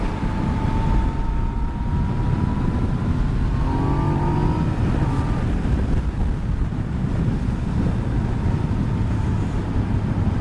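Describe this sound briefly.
Yamaha MT-09 three-cylinder motorcycle engine running at speed, its note climbing slowly as it pulls.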